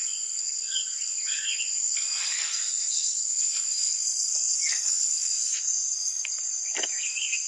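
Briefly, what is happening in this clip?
Insects droning steadily at two high pitches, with scattered bird chirps and a few soft knocks.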